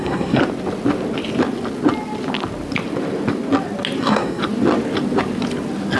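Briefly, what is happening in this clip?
Close-miked chewing of rice and vegetables eaten by hand, with many sharp, irregular mouth clicks and small crunches.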